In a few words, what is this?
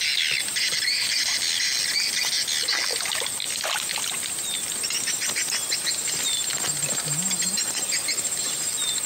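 birds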